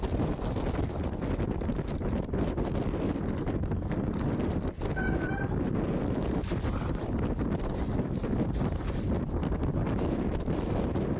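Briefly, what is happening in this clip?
Wind buffeting a GoPro action camera's microphone during a fast mountain-bike descent, over the rattle and crunch of the Pace RC295's tyres and frame on rocky singletrack.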